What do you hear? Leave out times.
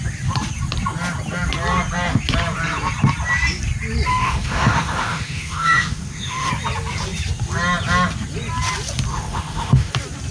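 Domestic waterfowl calling in repeated runs of short calls, with scattered clicks of a metal spoon against a plastic bowl.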